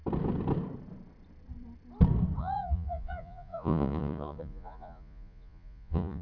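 Aerial fireworks shells bursting at a distance: about five booms a second or two apart, each with a rolling rumble, the loudest about two seconds in.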